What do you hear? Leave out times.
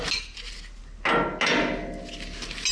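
Steel wrenches working on a hydraulic coupler fitting as a flat-face coupler is tightened: a run of separate metallic clinks and scrapes, a few ringing briefly early on.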